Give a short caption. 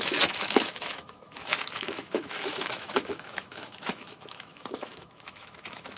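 Packaging of a collectible lightsaber prop being handled and opened.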